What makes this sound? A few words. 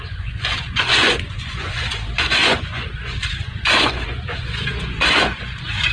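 shovel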